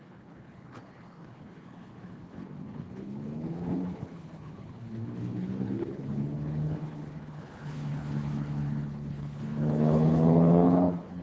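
A motor vehicle's engine accelerating hard along the street, its pitch climbing, dropping back and climbing again several times as it shifts up through the gears. It is loudest in the last long climb, then drops away suddenly.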